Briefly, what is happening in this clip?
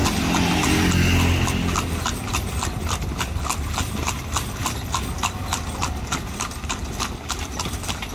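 Horse's shod hooves clip-clopping on an asphalt road in a steady, even rhythm while it pulls a carriage.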